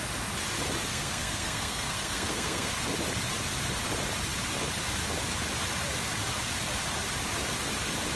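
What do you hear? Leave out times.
Water of the Grand Cascade fountains, the tall Samson fountain jet and the surrounding spouts and cascades, splashing steadily down into the basin as an even, continuous rush.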